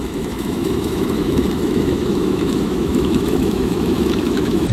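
Low, steady rushing rumble of a flash flood's leading water spreading over a stony wadi bed, mixed with wind buffeting the microphone. The sound changes abruptly to a deeper rumble near the end.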